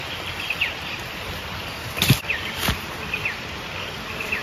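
Near-quiet bush with a faint, high chirp repeating about once a second, each a short buzzy note ending in a quick downward sweep. Two sharp knocks, about 2.1 and 2.7 seconds in, are the loudest sounds.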